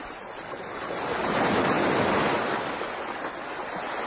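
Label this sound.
waves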